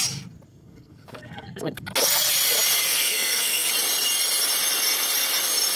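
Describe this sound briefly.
Electric angle grinder running against the rusted steel of a truck chassis frame, a steady high whine that dips in pitch as the disc is pressed in. It runs in two long stretches.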